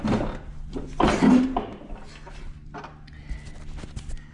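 Clunks, knocks and scraping of a riding mower's steel deck being shifted forward off its mounts, followed by a string of light metal clicks in the second half.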